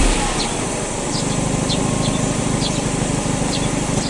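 Nissan C25 Serena's 2.0-litre four-cylinder engine heard at the tailpipe of an aftermarket Fujitsubo muffler, settling from a 4000 rpm rev back to a steady idle. The sound cuts off near the end.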